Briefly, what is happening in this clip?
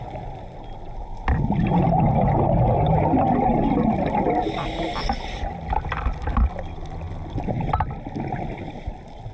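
Muffled underwater water noise heard through a camera housing.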